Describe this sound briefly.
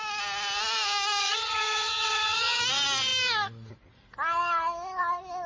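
Angry cat yowling a threat.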